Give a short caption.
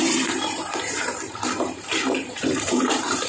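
Thick masala paste frying in oil in an aluminium pot while a spatula stirs through it: an uneven, wet sizzling and bubbling, broken by the strokes of the spatula.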